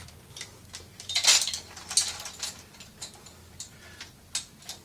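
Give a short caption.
Light clicks and knocks of an airsoft PKM machine gun replica being handled and turned over.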